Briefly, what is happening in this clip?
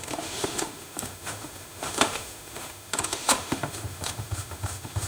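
Scattered small clicks and scrapes as wires are handled on a plastic switch board, and a screwdriver works on a brass terminal screw to fasten a wire.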